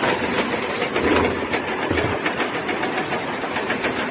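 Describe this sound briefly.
Automatic bottling line running: the conveyor and labeling machine make a steady mechanical clatter of fine rapid clicks over a hiss.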